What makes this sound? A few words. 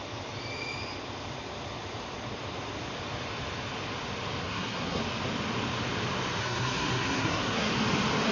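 diesel railcar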